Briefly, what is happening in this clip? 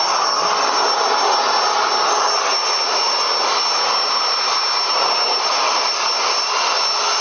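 Handheld leaf blower running steadily, blowing air over a freshly washed car to dry it.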